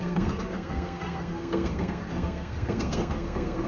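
Automated side-loading garbage truck emptying and lowering a wheelie cart: the engine and hydraulic arm run with a steady hum that comes and goes. A few sharp knocks sound as the cart is shaken out and set back down.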